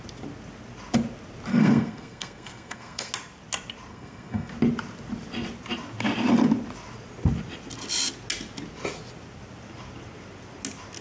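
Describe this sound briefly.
Irregular clicks, taps and rubbing as hands handle a 1952 Belfoca folding camera's lens shutter and fit a flash sync cord to it.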